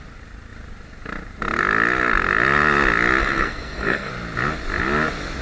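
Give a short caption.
Motocross bike engine revving hard in four long pulls, its pitch rising and falling through the gears. It drops back to a quieter run between the pulls.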